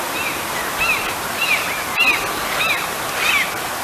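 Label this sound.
bird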